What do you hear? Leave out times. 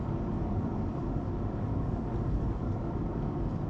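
Car cabin noise while driving: a steady engine and road rumble heard from inside the car.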